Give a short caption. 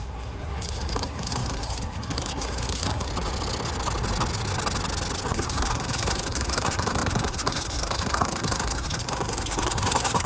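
A Derwent pencil scratches and rubs on paper as shading strokes are laid down.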